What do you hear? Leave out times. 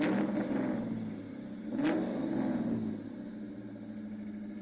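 1999 SVT Cobra's 4.6-litre V8 idling through a Bassani off-road X-pipe and Borla exhaust.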